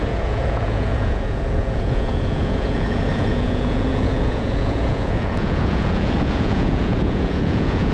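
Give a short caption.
BMW F800GS adventure motorcycle's parallel-twin engine running while riding.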